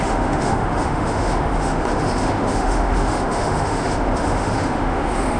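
Marker pen writing on a whiteboard: a run of short strokes as a word is written out.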